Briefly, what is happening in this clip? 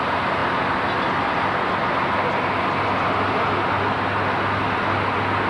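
Steady, unbroken engine drone with a low hum, from a boat's engine running alongside the quay.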